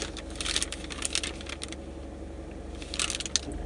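Paper food bag crinkling and rustling as it is opened and handled, in quick crackly clicks that let up for about a second midway, over a low steady hum.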